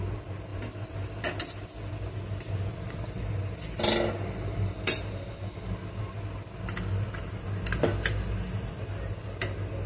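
A knife tapping on a perforated steel steamer plate as steamed moong dal mangodi are flipped over: scattered light metallic clicks, the loudest about three and a half seconds in. A steady low hum runs underneath.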